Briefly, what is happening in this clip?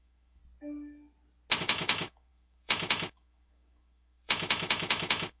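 Keystrokes typing in quick bursts of several sharp clicks each, with short pauses between the bursts, as text is typed into a code editor.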